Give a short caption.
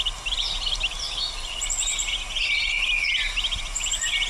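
A brood of mallard ducklings peeping: many short high chirps overlapping with no break, with a few very high short notes above them.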